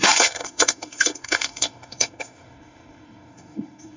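A stack of trading cards being flicked through by hand: a quick run of short papery clicks and slides for about two seconds, the loudest just after the start, then quiet.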